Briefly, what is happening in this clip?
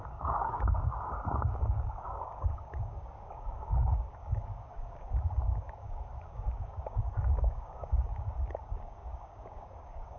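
Creek water heard underwater through a camera's waterproof housing resting on the stream bed: a muffled low rumble with scattered knocks.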